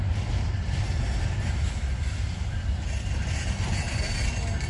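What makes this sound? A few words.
passenger train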